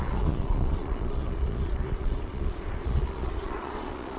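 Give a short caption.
Ride noise picked up by a camera mounted on a bicycle.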